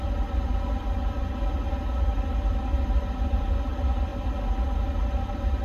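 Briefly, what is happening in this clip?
Steady hum and low rumble of a powered-up Airbus A350 cockpit, a few steady tones over a deep rumble without change.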